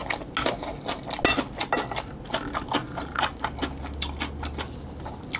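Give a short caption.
Close-up chewing of a mouthful of crunchy napa cabbage kimchi and fried rice: a dense, uneven run of small crunching clicks. A few sharper clicks stand out.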